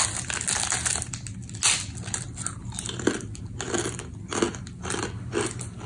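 A person biting and chewing a crisp rice cracker, with repeated crunches. The sharpest, loudest crunch comes about one and a half seconds in, followed by a run of chewing crunches.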